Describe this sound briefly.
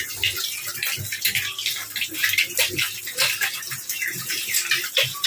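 Pigs eating chopped feed from a wet concrete trough, a steady scatter of small clicks and smacks.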